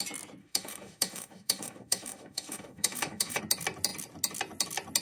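Socket ratchet clicking in a steady run, about four clicks a second, as it backs off a seized sway bar link's top nut, the stud held from spinning by a T40 Torx bit.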